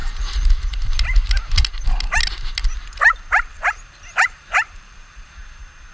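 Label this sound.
dog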